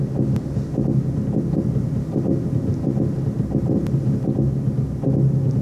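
Low, throbbing rumble: soft irregular thuds, two or three a second, over a steady low hum.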